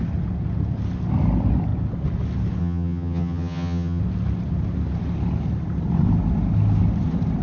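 Steady low drone of a boat engine, with wind buffeting the microphone and swelling in gusts about one and a half seconds in and again near the end, over the wash of water.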